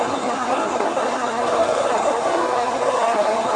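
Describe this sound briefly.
Ankarsrum stand mixer running steadily, its dough hook kneading bread dough in the turning steel bowl.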